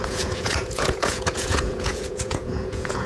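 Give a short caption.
A deck of oracle cards being shuffled by hand.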